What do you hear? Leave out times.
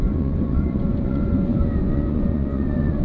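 Cabin noise inside an Airbus A340-500 on final approach: a steady rush of air and engine noise from the Rolls-Royce Trent 500 engines, with a faint engine hum whose pitch drifts slightly down and back up as thrust is adjusted.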